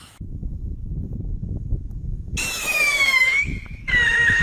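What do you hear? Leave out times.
Stick firework rocket.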